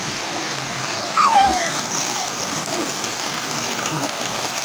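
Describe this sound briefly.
Shallow stream running steadily over stones, with puppies splashing through the water.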